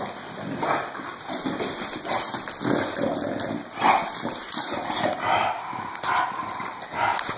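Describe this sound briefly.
Two bulldogs play-fighting: irregular short bursts of dog noise and scuffling.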